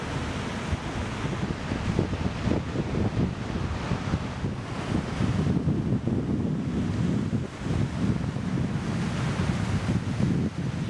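Ocean surf breaking and rushing, a steady wash of noise, with gusts of wind buffeting the microphone in an uneven low rumble.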